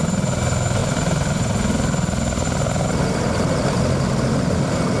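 Sikorsky MH-53E Sea Dragon helicopter running on the ground, rotors turning, with a steady high turbine whine over the beat of the blades.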